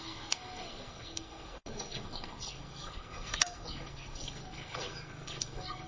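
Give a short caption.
Chickens and small birds calling and chirping, with a couple of sharp clicks.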